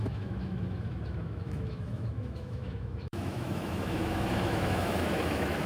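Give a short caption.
Cabin sound of a Volvo B7RLE bus driving, its rear-mounted six-cylinder diesel running with a steady low hum.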